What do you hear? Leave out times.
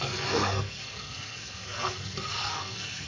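Steel spatula stirring and scraping vegetable filling around a non-stick kadhai, with the food sizzling in the hot pan.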